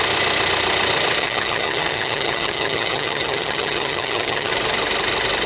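Audi 2.0-litre turbo four-cylinder engine idling steadily, with a crankcase port plugged off so that extra vacuum is pulled on the crankcase; the idle speed sags under the added vacuum.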